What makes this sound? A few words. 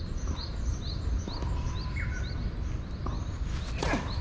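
tennis racket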